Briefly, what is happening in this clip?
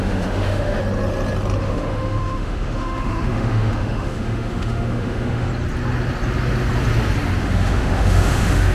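Street traffic on a wet road.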